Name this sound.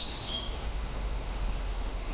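bird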